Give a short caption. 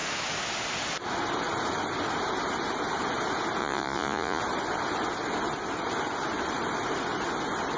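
Swollen river rapids rushing over rocks in a steady, loud roar of white water. The flow is heavy with floodwater released from an upstream dam.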